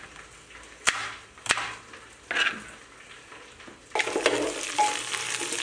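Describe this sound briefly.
A knife chopping onion on a cutting board, with irregular sharp taps.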